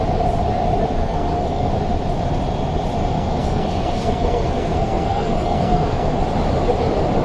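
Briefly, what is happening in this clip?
Steady running noise from inside a Tokyu 5050 series subway car cruising through a tunnel: a continuous rumble of wheels on rail and car body, with no clear rise or fall in pitch.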